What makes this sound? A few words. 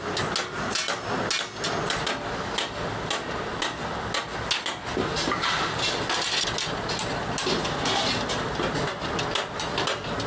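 hammer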